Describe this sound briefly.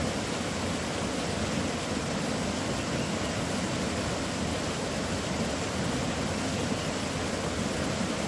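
Fast-flowing rocky mountain stream rushing and splashing over boulders in small cascades: a loud, steady roar of white water.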